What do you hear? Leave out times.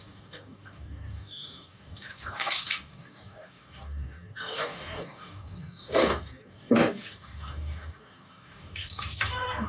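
Cut cluster beans dropped by the handful into wet mutton gravy in an aluminium pressure cooker, making scattered soft wet plops and a few sharper knocks against the pot.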